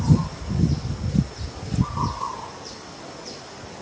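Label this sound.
bird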